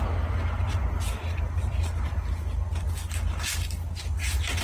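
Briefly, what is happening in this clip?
Paper leaflet rustling and crinkling as it is handled and folded.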